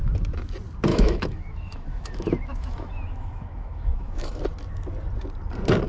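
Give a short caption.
Plastic toy figures clicking and knocking against each other and the table as they are picked up and handled, with a few sharper knocks. Under them are a low rumble and faint background voices.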